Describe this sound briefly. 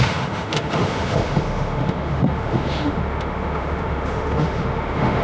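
In-cabin road and engine noise of a BMW X5 with a six-cylinder diesel, driving on a wet lane.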